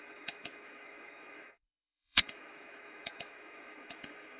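Computer mouse button clicks, mostly in quick pairs, with a louder click about two seconds in.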